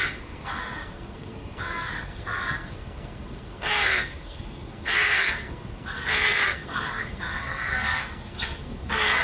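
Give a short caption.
Hooded crow fledglings begging for food with many short, harsh caws, some in quick pairs.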